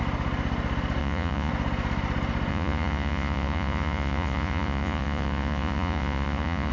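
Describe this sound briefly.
Frontier OS27 bandsaw mill's petrol engine running steadily under load as the band blade cuts along a Douglas fir log.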